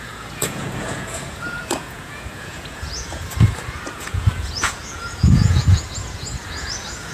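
Small birds chirping in the background, with a few dull low thuds, the loudest just under five and a half seconds in.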